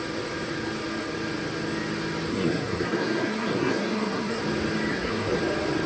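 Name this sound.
steam winding engine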